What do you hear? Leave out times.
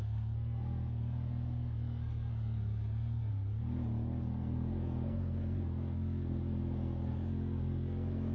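Honda Talon 1000R side-by-side's parallel-twin engine running under load on a trail.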